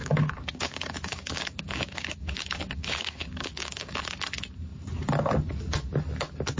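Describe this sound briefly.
Crinkling of small clear plastic zip bags, mixed with light clicks and taps of a plastic spoon and a hard plastic storage box, as small dry hamster treats are scooped and bagged. It comes as a run of short crackly bursts and sharp ticks.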